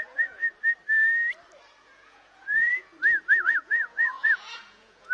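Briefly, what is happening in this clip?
Whistling: clear, loud whistled notes. It starts with a few short notes.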